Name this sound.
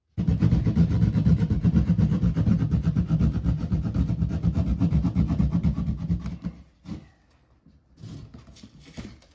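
reciprocating saw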